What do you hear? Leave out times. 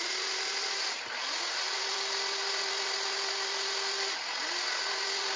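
Chainsaw carving into a wooden figure.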